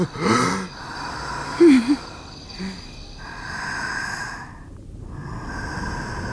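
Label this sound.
snort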